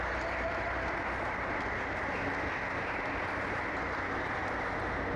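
Spectators applauding with steady clapping that eases off at the end.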